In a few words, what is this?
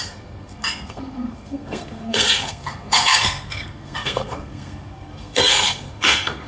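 spoon in pan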